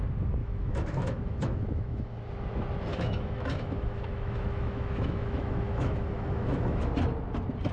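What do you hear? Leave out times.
Rollback tow truck's diesel engine idling steadily, with repeated metal clunks and rattles as side toolbox lids are opened and a steel floor jack is pulled out and handled.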